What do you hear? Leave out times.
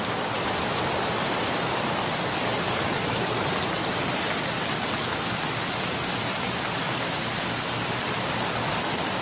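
Steady, even rain-like hiss with no distinct events, and a faint high steady tone beneath it.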